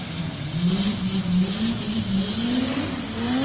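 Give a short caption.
Nissan S14 drift car's engine revving up and down again and again as it drifts through the corners.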